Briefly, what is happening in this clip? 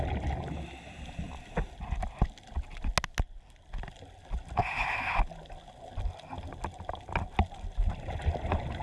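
Underwater sound picked up by a camera in a waterproof housing.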